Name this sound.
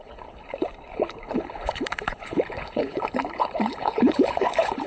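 fish splashing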